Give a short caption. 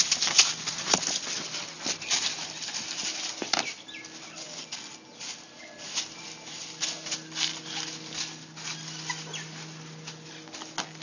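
Two dogs tugging at a toy.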